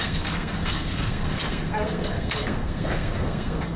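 Classroom background: indistinct murmur of students over a steady low hum, with scattered small clicks and knocks, the sharpest about two and a half seconds in.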